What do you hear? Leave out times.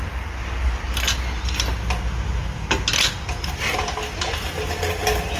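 Hydraulic shop press pressing a new U-joint bearing cap into a tailshaft yoke: irregular sharp clicks and ticks from the press and the joint as the cap is driven in, over a steady low hum.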